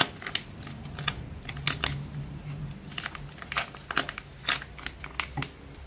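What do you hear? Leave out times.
Thin plastic piping bags crinkling and rustling as they are squeezed, snipped open with scissors and torn away from kinetic sand, with a few sharp clicks.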